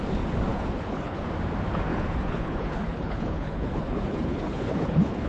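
Steady rush of sea waves washing against a concrete breakwater, with wind on the microphone. A short thump about five seconds in.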